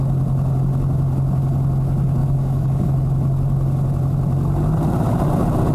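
Pitts aerobatic biplane's piston engine and propeller running loud and steady, then rising in pitch from about four and a half seconds in as power comes up.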